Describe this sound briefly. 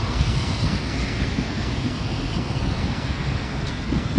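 RA2 diesel multiple unit approaching on the rails: a steady low rumble under wind noise on the microphone.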